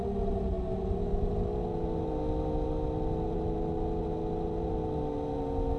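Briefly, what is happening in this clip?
A 250-size FPV racing quadcopter's four brushless motors spinning 5040 propellers, heard from the onboard camera: a buzzing whine of several close tones that dips and swoops back up in pitch several times as the throttle is worked, over a rough low noise of prop wash and wind.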